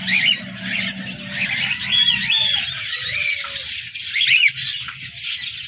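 Parakeet chicks in a nest box calling, with many short high squeaky calls repeated one after another.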